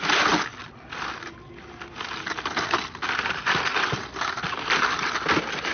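Plastic blister packs of fishing lures on cardboard backing cards crinkling and clacking against each other as hands dig through a full bin of them, in loud irregular bursts.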